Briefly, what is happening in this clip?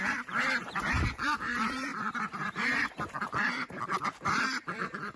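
Domestic ducks quacking almost without a break, many calls overlapping in quick succession.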